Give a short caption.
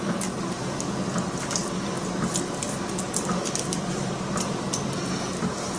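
Silicone basting brush dabbing marinade from a glass bowl onto raw racks of lamb on a metal sheet pan, with wet, sticky brushing and frequent small clicks and taps.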